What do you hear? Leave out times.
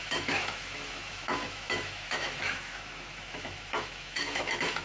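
Spiced moringa drumstick pieces sizzling in a metal frying pan while a spatula stirs them, scraping and knocking against the pan many times at irregular intervals.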